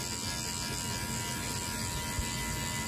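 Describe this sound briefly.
Cordless hair clipper fitted with a guard comb, running with a steady buzz as it cuts hair on the side of the head to blend a fade.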